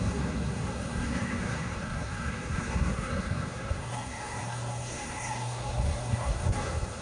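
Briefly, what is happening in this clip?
Corded electric dog clippers running with a steady buzzing hum as they cut through a dog's long shaggy coat.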